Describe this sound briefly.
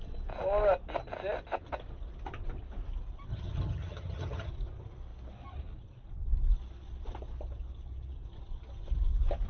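A boat engine running with a steady low rumble, with wind buffeting the microphone and occasional knocks.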